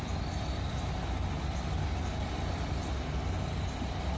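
Steady low rumble of a vehicle running, with no distinct events.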